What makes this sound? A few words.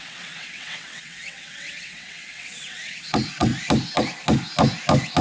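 knocking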